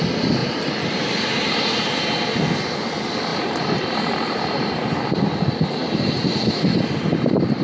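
Agusta A109 helicopter's twin turbine engines running: a steady high whine over a rushing roar, with uneven low rumbling that grows heavier near the end.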